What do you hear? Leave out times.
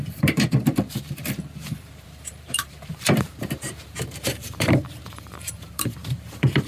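Hammer knocking on a reclaimed pallet board on a wooden workbench: irregular sharp knocks with metallic clinks, some single and some in quick clusters.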